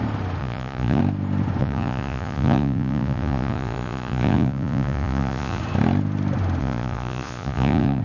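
Jeep engine revving up and falling back again and again, roughly every second and a half, with a few brief knocks between revs.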